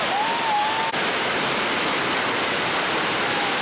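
River white-water rapids: a steady rush of churning water, with a short call over it in the first second.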